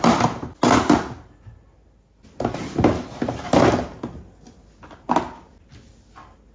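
Plastic food storage containers being set down and pushed into place on a cupboard shelf: a few sharp knocks, then a stretch of scraping and clattering, and lighter knocks near the end.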